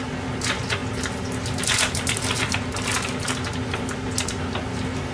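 Plastic food packaging crinkling and crackling in the hands as a packet of sliced ham is pulled open, in irregular bursts that are busiest in the middle. A steady low hum runs underneath.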